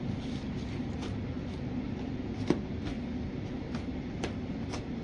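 Steady low background hum with scattered faint clicks and rustles from a cat chewing at a toy by a fabric cat tunnel; one sharper click about two and a half seconds in.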